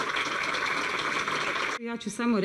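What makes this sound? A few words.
applause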